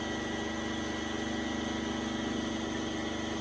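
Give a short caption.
Schön 6000 hydraulic bridge-type beam cutting press running with a steady machine hum.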